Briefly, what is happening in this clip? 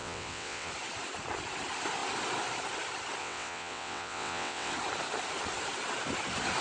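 Choppy sea waves breaking and washing over a low concrete seawall and rocks, a steady rushing surf with wind buffeting the microphone.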